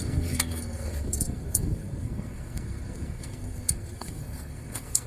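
Light, irregular metallic clinks and taps of hand tools on BMX hardware while the rear wheel's axle nuts and chain tension are being adjusted. Under them runs a steady low rumble.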